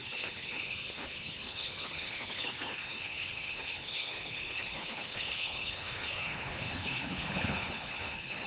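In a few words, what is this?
powder coating gun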